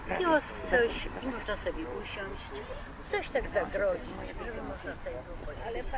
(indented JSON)
{
  "title": "Wroclaw, Survival 2011, Birds Radio",
  "date": "2011-06-25 17:20:00",
  "description": "Birds Radio sound installation by Might Group during Survival 2011",
  "latitude": "51.12",
  "longitude": "17.05",
  "altitude": "119",
  "timezone": "Europe/Warsaw"
}